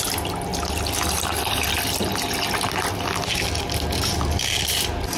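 Milk poured from a plastic milk packet into a small non-stick frying pan, a soft trickling and splashing of liquid, a little louder near the end.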